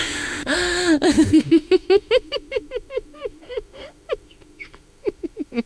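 A young woman laughing: a breathy rush of air, then a fast run of high 'ha' pulses that slows and fades, with a second short burst of laughter near the end.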